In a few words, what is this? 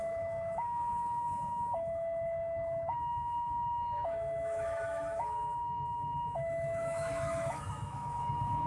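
level crossing siren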